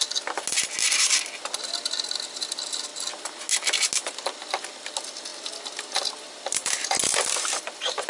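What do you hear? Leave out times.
Small metal hand tools clinking and rattling as they are handled, with scattered sharp clicks.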